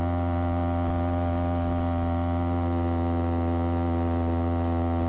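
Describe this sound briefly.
Small motor vehicle's engine running loud and steady while driving across snow, its pitch stepping up as it speeds up.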